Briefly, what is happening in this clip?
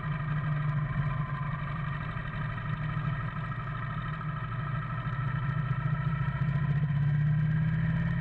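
Motorcycle engine running under way, heard up close from the bike itself, its pitch drifting up and down with the throttle.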